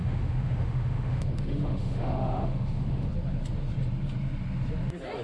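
Steady low rumble of a coach bus on the road, heard from inside the passenger cabin, with a short burst of a person's voice about halfway through. The rumble cuts off suddenly near the end.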